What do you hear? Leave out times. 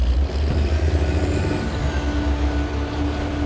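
Caterpillar D7R bulldozer's diesel engine running under load, a loud, steady low rumble, with black smoke coming from its exhaust stack.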